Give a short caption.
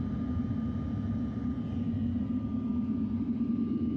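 Homemade furnace firing: a steady, even rushing noise from its burner and air feed, with a faint steady whine above it.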